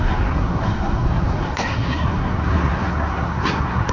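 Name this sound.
softball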